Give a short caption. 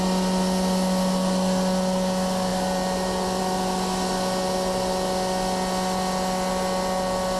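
Paint spray gun hissing as it sprays paint, over the steady hum of a paint booth's ventilation fan.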